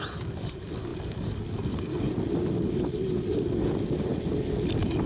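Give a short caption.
Mountain bike rolling fast down a dirt forest trail.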